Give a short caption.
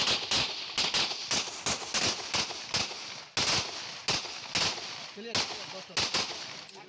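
A line of semi-automatic pistols firing at once, many shooters together.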